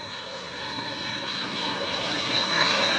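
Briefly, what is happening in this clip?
Dassault Falcon 7X business jet taking off, its three Pratt & Whitney Canada PW307 turbofans at takeoff power.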